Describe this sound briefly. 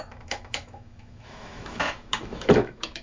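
Bed covers rustling and small clicks and rattles of pills being handled, in irregular short bursts, over a faint steady low hum.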